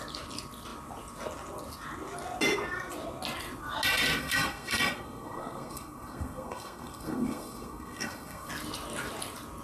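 Glass bowls and steel plates clinking: a single click about two and a half seconds in, then three ringing clinks in quick succession about a second later, as curry is poured from the bowls onto the plates. Faint sounds of eating and mixing rice by hand are underneath.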